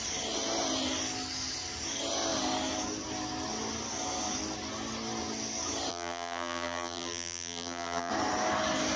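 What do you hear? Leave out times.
Upright bagless vacuum cleaner running on carpet.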